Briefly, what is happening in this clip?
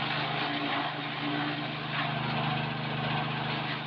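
Forage chopper powered by a 6.5 hp petrol engine, running steadily while its blades shred corn stalks, the engine's drone under a dense chopping noise.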